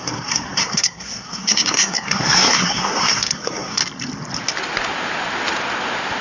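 Hiker wading across a shallow rocky river: irregular splashing steps through the water, with sharp clicks of trekking poles striking the stones. About four seconds in, this gives way to a steady, even hiss.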